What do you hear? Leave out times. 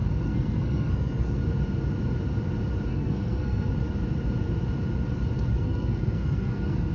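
Boeing 737-800's CFM56-7B turbofan engines heard inside the cabin while climbing after takeoff: a steady deep roar with a steady whine over it.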